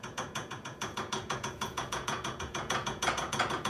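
A spoon clicking rapidly and evenly against the side of a plastic mixing bowl as pancake batter is stirred, about eight clicks a second.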